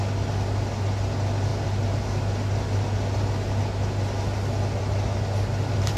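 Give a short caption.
Steady low hum under an even hiss: the room's background noise.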